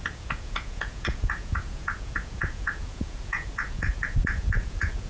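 Congo African grey parrot making a rapid series of short, sharp clicks, about four a second, with a brief pause midway before the run starts again.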